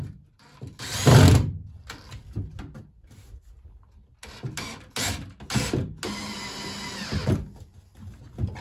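Cordless drill driving screws into a wooden 2x4 frame in short bursts, with knocks as the wood is handled; the longest run of the motor lasts just over a second, about three-quarters of the way in, its pitch rising slightly.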